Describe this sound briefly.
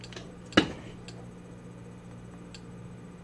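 Computer mouse buttons clicking a dozen or so times.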